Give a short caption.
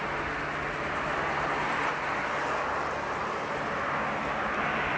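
A heavy freight train rolling on the rails: a steady, continuous rumble with a low steady hum, with a VL8 electric locomotive pushing at the rear.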